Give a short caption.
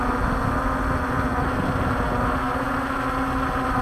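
Walkera Scout X4 quadcopter's motors and propellers in flight, a steady multi-toned hum picked up by its onboard camera, with wind rumble on the microphone. The hum wavers slightly in pitch now and then as the drone holds and adjusts its position.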